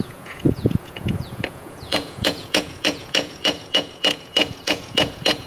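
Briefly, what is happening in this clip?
Hammer blows on a steel chisel held against an excavator final drive's bearing, metal ringing at each strike, to drive the bearing off.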